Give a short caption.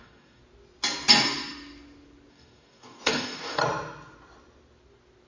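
Metal tools and parts clattering and knocking.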